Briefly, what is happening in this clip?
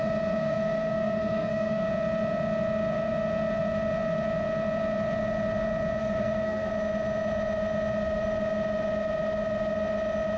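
Motors and propellers of a GepRC MOZ-7 long-range FPV quadcopter in steady cruise, a constant whine over rushing noise.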